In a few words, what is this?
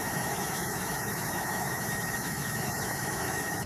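engine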